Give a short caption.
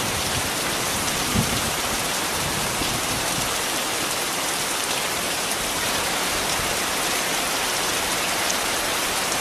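Steady rainfall with rolls of thunder.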